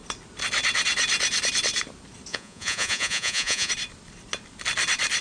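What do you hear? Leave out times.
A GY6 150cc valve being lapped into its seat in the aluminium cylinder head with silicon carbide grinding compound, twisted back and forth by a pen glued to the valve head.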